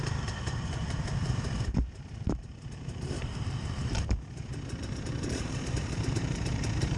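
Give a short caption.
Dirt bike engines running.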